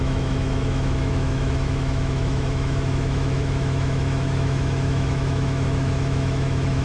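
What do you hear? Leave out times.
Rotorway kit helicopter in flight, its piston engine and rotor running at a steady cruise with a loud, unchanging drone.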